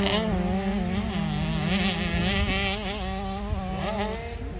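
Mini motocross bike engine revving, its pitch rising and falling as the throttle is worked. It fades away about four seconds in.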